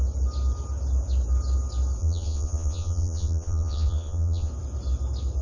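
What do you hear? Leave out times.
Summer field ambience: insects droning in a steady high hiss.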